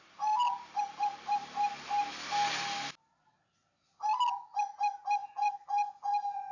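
Bangkok-strain zebra dove (perkutut) singing two coo phrases. Each begins with a higher note, runs quickly through a string of short coos and ends on a longer coo. A rising hiss lies under the first phrase and cuts off suddenly.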